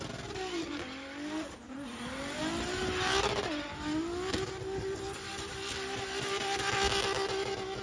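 Nissan Silvia S15 drift car doing donuts. Its engine revs fall and climb again several times over a screech of spinning rear tyres, then the revs are held steady and high for the last few seconds of the burnout.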